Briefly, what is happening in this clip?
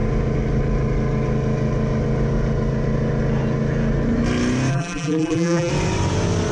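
Twin-turbocharged 5.0 Coyote V8 of a 2015 Mustang, heard from inside the cabin, running steadily at cruising speed.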